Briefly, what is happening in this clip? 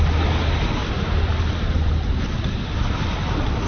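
Sea waves washing on a beach, with wind buffeting the microphone.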